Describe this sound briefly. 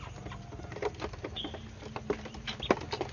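Ducklings peeping in short high calls while their bills click and scrape as they peck grain from a dish.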